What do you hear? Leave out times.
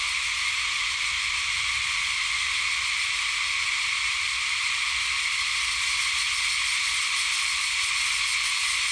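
Steady, unbroken insect chorus from the surrounding woodland, an even high-pitched buzz, with a low steady rumble underneath.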